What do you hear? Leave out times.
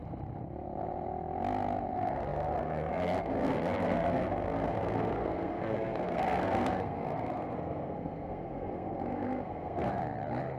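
Motocross dirt bike engine, picked up by a helmet camera, revving up and falling back again and again as the rider accelerates, shifts and rolls off, with brief rushes of noise and clatter over the bumps.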